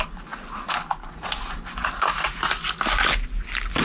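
Small cardboard box holding a wheel bearing being opened and handled: rustling and crinkling with scattered light clicks and taps, busier in the second half.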